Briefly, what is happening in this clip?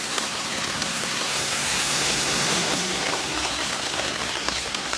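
Steady rain falling on pavement and parked motorcycles.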